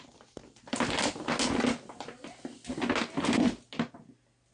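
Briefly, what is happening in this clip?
A cat shifting about inside a shopping bag, making irregular bursts of rustling and crinkling of the bag and plastic.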